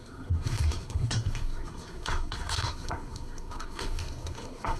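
Hands opening a small sealed cardboard card box: irregular clicks, taps and light scrapes as the seal is broken and the box is worked open, with a few soft thumps.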